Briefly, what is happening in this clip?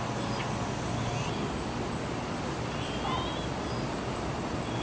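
Outdoor background with a steady low hum and faint, brief chirps from small birds a few times.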